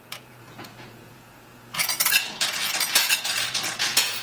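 Quarters clinking and clattering in an arcade coin pusher: a few single clicks, then from about two seconds in a dense run of metallic clinks lasting a couple of seconds, over a low steady hum.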